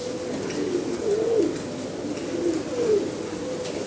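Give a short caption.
Many domestic pigeons cooing at once, their low rising-and-falling coos overlapping into a continuous chorus.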